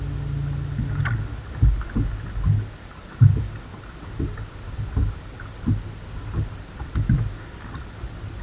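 Bass boat's bow-mounted electric trolling motor humming steadily, stopping about a second in, followed by irregular low thumps against the hull.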